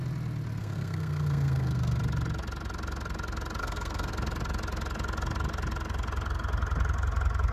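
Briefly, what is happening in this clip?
Perkins 4.236 four-cylinder diesel engine on a test run.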